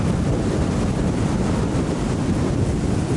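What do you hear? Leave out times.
Steady rumble of wind and road noise from a moving car, heard from inside the car, with no breaks or changes.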